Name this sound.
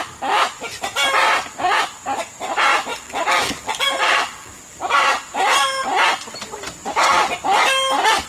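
chicken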